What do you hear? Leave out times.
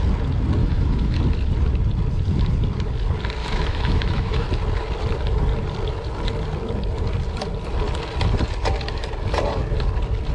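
Wind buffeting the microphone of a riding gravel bike, over the rumble and crackle of its tyres rolling on a gravel road.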